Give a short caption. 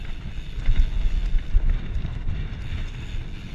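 A Specialized Stumpjumper FSR Camber full-suspension mountain bike ridden fast on a dirt trail, heard through a handlebar-mounted camera. Wind buffets the microphone, the tyres rush over the dirt, and the bike rattles and knocks over bumps.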